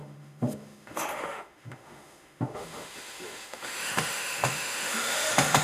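Bosch cordless drill-driver driving a lug screw into a chrome drum shell: it starts about two and a half seconds in, its motor whine rising and holding, then stepping up higher, and ends in rapid clicking before cutting off suddenly. Before it, light rubbing and clicks from a squeegee worked over the drum head.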